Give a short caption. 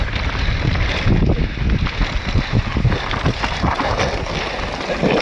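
Wind buffeting the microphone over the crunch and rattle of a mountain bike descending fast on loose rock and scree, with constant irregular clatter from the tyres and frame.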